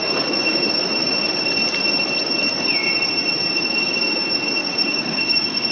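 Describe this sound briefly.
Steady high-pitched drone of night insects over a low, even background hiss.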